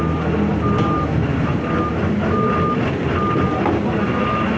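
A vehicle's reversing alarm beeping at a steady pace, about one high beep a second, over a low steady hum. A single sharp crack is heard near the end.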